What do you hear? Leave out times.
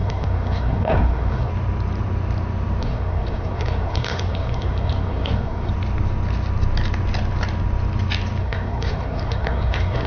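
Trading cards in plastic sleeves and holders being handled: quiet rustling and crinkling of plastic, with a few sharp clicks as cards and holders knock together. A faint steady high tone runs underneath.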